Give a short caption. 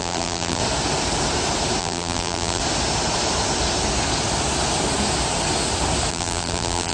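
Mountain stream rushing steadily over rocks, with a small cascade spilling into a pool.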